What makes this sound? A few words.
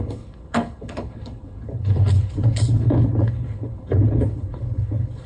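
footsteps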